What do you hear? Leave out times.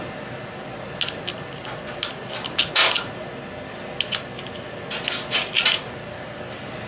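Scattered small metallic clicks and clinks, singly and in short clusters, of nuts and copper jumper bars being handled and fitted by hand onto the brass terminal studs of a compressor's terminal plate.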